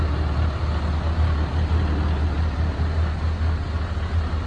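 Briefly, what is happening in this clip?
1931 Ford Model A's four-cylinder flathead engine idling steadily, a low even rumble with no revving.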